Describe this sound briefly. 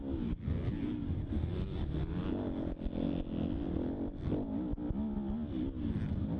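Motocross dirt bike engine heard from the rider's helmet, revving up and dropping off again and again as it accelerates, shifts and slows through the track's corners and jumps.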